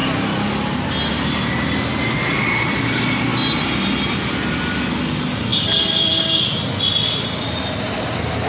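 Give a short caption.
Steady road-traffic noise: engines of passing vehicles running and swelling as they go by, with a few short horn toots.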